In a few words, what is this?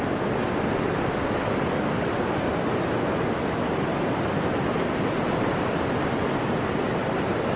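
stream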